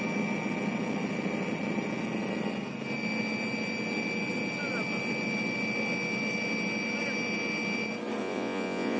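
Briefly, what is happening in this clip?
Helicopter cabin noise as the aircraft comes in to land: a steady turbine whine with several constant high tones over a continuous engine and rotor drone.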